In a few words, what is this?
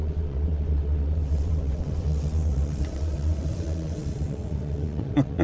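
van engine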